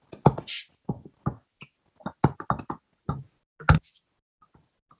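Irregular short taps and clicks of a stylus on a touchscreen during handwriting, about a dozen in quick succession, stopping about four seconds in.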